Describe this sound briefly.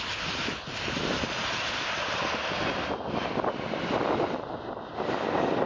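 Boeing 737-800's CFM56-7B jet engines on final approach and landing.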